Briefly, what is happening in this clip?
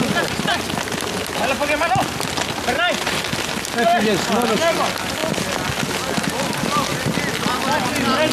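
Scattered distant shouts and calls of football players and spectators over a steady background hiss, with a few sharp knocks.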